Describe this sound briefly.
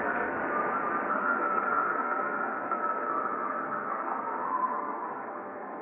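Closing logo sound: a hazy, rushing wash with a few faint high tones drifting through it, fading slowly towards silence.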